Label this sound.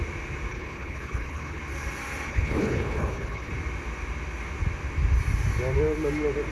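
wind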